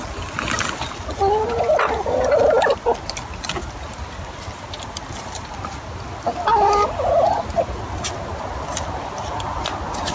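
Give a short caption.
Domestic hens clucking.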